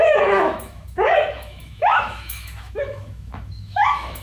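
Belgian Malinois barking five times, about once a second, each bark sharp at the start and falling in pitch.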